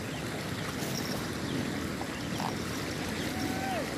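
Steady rushing of a fast-flowing river, with a soft knock just after the start and a single short call that falls in pitch near the end.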